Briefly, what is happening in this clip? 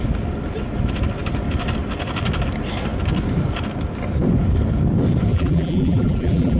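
Wind buffeting the microphone of a handlebar-mounted camera, with tyre and road rumble from a road bike riding in a pack of cyclists.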